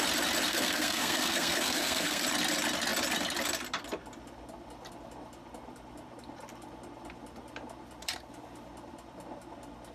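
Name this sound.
sole stitching machine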